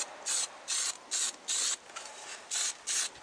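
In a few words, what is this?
spray paint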